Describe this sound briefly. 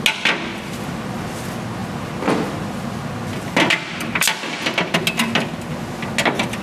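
Metal ratchet strap buckles being handled and set down on a glass tabletop: scattered sharp metallic clicks and clanks.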